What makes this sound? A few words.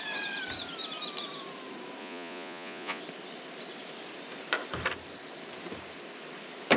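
kettle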